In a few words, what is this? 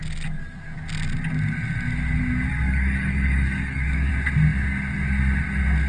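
outboard motor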